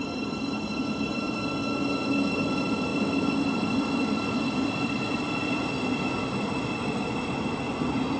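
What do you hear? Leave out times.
Thameslink Class 700 Desiro City electric multiple unit running past the platform: steady wheel-on-rail rumble with several steady high whining tones. It grows louder.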